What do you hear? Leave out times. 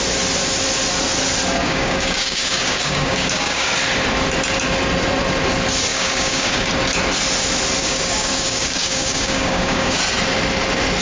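Samuel SMSB6VK30 ingot strapping machine at work strapping a stack of ingots with plastic strap, over a steady machinery hum.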